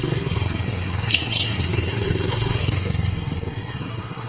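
Small motorcycles riding past close by with their engines running, over the lower running of heavier vehicle engines. The engine noise eases off about three seconds in.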